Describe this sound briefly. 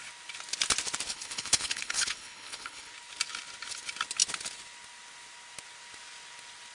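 Sped-up clicking and clattering of sheet-metal panels, bolts and small hand tools being handled while a blast cabinet is assembled, in irregular clusters of quick sharp clicks.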